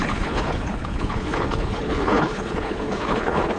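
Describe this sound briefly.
Electric mountain bike riding fast down a dirt singletrack: wind buffeting the camera microphone, tyres on loose dirt, and the bike rattling over bumps, with a couple of brief high squeaks.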